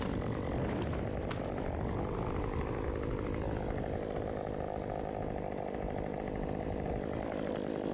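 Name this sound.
chainsaw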